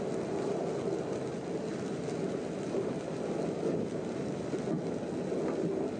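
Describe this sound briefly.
A train running at speed, heard from inside the driver's cab: a steady rolling rumble and hum, with heavy rain on the cab.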